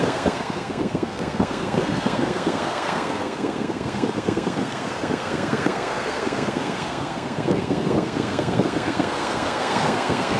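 Ocean surf breaking and washing ashore, with wind buffeting the microphone. It cuts off suddenly near the end.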